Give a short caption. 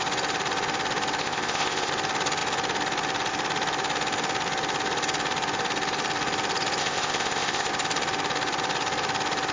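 Steady mechanical whirr with a constant high hum over even hiss, unchanging throughout.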